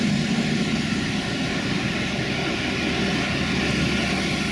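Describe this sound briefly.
Diesel engines of LDE2100 (060-DA) diesel-electric locomotives hauling a heavy loaded freight train away into the distance: a steady low drone with a broad rushing hiss.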